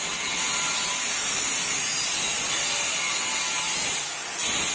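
Angle grinder grinding a steel gate frame: a loud, steady, high-pitched hiss, dipping briefly about four seconds in.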